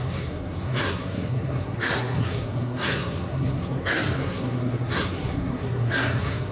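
A woman breathing in short, faint puffs about once a second, one with each leg switch of a Pilates single leg stretch. A faint steady low hum runs underneath.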